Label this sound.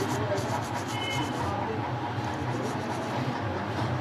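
brush scrubbing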